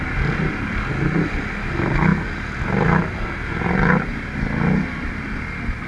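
ATV engine revved in short repeated bursts, about one a second, over a steady idle.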